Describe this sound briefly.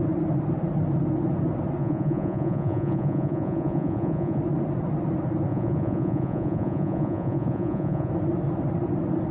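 Steady, unchanging cabin drone of a Boeing 737-800 in flight: the noise of its CFM56-7B turbofans and the airflow over the fuselage, heard from a passenger seat as a deep hum.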